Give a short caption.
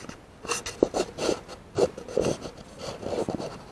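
Handling noise on a scoped rifle: irregular scraping and rustling with several sharp clicks.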